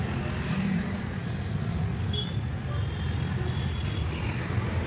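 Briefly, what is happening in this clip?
Road traffic: a steady low rumble of passing vehicles with a few short horn toots.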